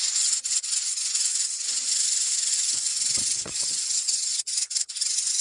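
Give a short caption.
Greater coucal nestlings hissing in the nest.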